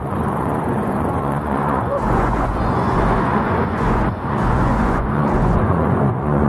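Steady wind and road noise from riding along a road, with motor traffic.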